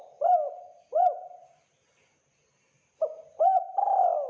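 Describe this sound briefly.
Spotted dove (tekukur) cooing.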